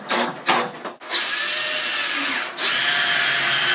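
Cordless drill working into wood: a few short trigger bursts, then two longer runs of about a second and a half each with a short pause between them. The whine drops in pitch as the first long run winds down.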